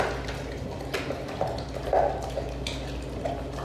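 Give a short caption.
American bully dog chewing and gnawing a large raw turkey leg.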